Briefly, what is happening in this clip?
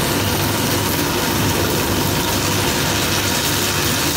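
Gulgule batter dumplings frying in hot oil in a pan: a faint, steady sizzle.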